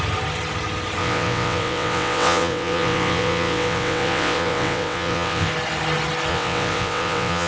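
A steady motor-like hum of several held tones, with a couple of brief light knocks.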